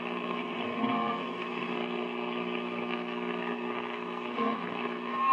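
A 1946 Philco tube radio plays through a test speaker while its dial is being tuned: a steady buzzing drone made of several held tones. It shifts briefly about a second in and again near the end as the tuning moves.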